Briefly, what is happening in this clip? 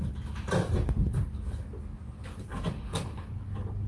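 Light taps, scuffs and rustles of a cat batting at a feather wand toy at the opening of a cardboard box.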